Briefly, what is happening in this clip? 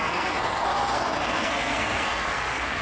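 Rolling-takeoff noise from a Boeing 777-200ER's two Rolls-Royce Trent 800-series turbofans at takeoff power.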